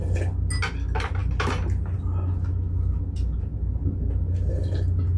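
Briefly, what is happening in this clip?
Spoons and chopsticks clinking against stone pots and dishes as people eat, with heavy pots knocking down onto their trays: scattered clicks and knocks over a steady low hum.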